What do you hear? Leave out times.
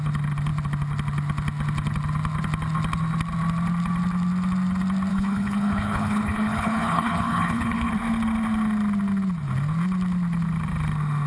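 Honda CBR1000RR's inline-four engine pulling a motorcycle around a race track, heard close from the fuel tank over a constant rush of wind.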